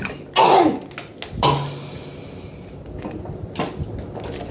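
A person's voice making two short throaty sounds, about half a second and one and a half seconds in, with a breathy hiss after the second. Then quiet room tone with a few faint clicks.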